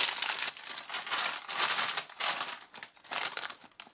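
Metallised plastic snack bag crinkling and crackling as it is pulled open by hand, in quick irregular bursts that thin out near the end.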